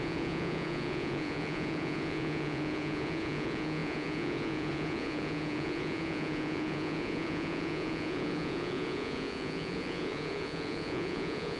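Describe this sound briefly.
Small quadcopter drone's electric motors and propellers whining, heard close up from the drone's own camera.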